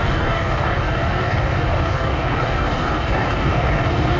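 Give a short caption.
Auto-rickshaw engine running steadily under way, heard from inside the moving rickshaw with a constant low hum and road noise.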